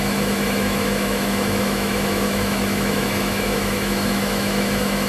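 Steady electrical hum over a faint hiss, with no distinct events: the bench's background tone between explanations.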